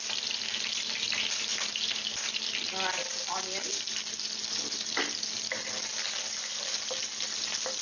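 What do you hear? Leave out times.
Chopped garlic sizzling steadily in hot olive oil in a nonstick wok.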